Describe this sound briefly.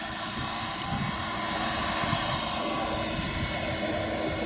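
Tractor running under load while a front and side mower combination cuts grass: a steady engine drone mixed with the whir of the spinning mower, slowly growing louder as it approaches.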